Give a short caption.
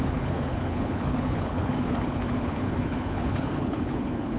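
A car driving at a steady speed.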